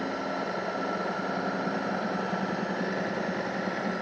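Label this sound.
machine hum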